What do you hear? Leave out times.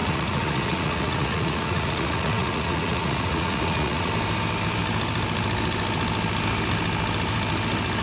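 John Deere tractor engine running steadily under load while it drives a PTO stalk chopper through dry cornstalks.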